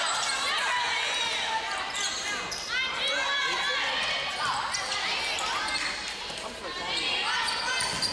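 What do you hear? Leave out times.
Volleyball rally in a gymnasium: players and spectators calling out and cheering, with the ball being struck and bounding, echoing in the large hall.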